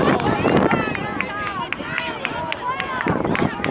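Several voices shouting and calling over one another across a football pitch during play, with frequent short, sharp clicks.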